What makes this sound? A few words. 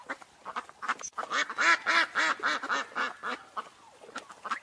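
goose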